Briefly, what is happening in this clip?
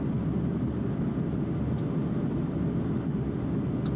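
Airbus A330 cabin noise in flight, heard from inside at a window seat: the jet engines and rushing air make a steady, even rumble, heaviest in the low end.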